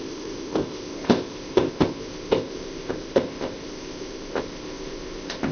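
Marker writing on a whiteboard: irregular light taps and short strokes, about one or two a second, over a steady hum of room equipment.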